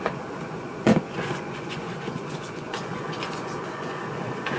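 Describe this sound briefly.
Small cordless electric screwdriver driving screws into a laptop's chassis.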